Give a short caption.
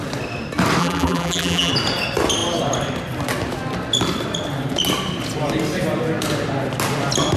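Badminton rallies: a shuttlecock struck back and forth by rackets, sharp hits at irregular intervals echoing in a sports hall, with short squeaks of court shoes on the floor.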